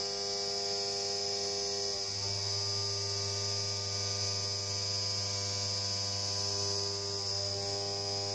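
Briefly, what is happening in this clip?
DIY epoxy-granite vertical CNC mill cutting a metal block under flood coolant: a steady, loud spindle whine with a high hiss of spraying coolant. Its tones shift slightly a few times as the cutter moves through the part.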